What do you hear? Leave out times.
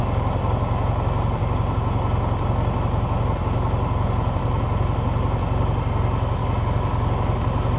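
A steady low rumble with a faint hum above it, unchanging in level.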